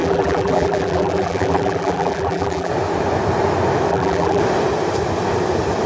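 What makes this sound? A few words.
ocean surf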